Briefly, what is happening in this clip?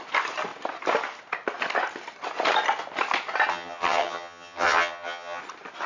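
Footsteps crunching through dead leaves, twigs and broken boards.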